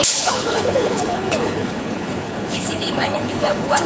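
A quick, sharp swish about a quarter second in, of the kind used as an edit transition effect. Voices talk over a steady low hum around it.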